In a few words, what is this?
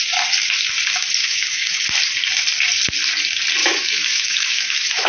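frying onions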